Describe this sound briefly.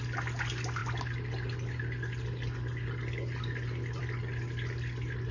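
Aquarium water splashing and trickling steadily over a low pump hum.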